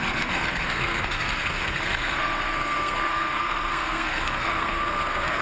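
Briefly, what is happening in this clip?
Super Late Model race car's V8 engine heard on board, running hard at race speed.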